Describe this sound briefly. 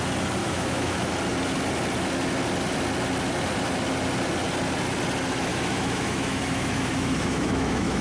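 Perkins 1004-4TG four-cylinder turbocharged diesel engine of a 75 kW generator set running steadily at constant speed, loud and even throughout.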